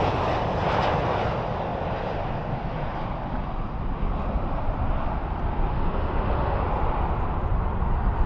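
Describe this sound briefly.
Boeing 737 MAX 8 airliner's CFM LEAP-1B turbofan engines on final approach and landing.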